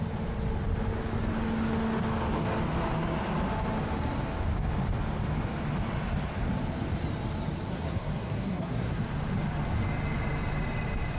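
Renfe class 465 Civia electric multiple unit rolling slowly into a station alongside the platform: a steady low rumble of wheels on the rails with a faint whine over it as it draws in to stop.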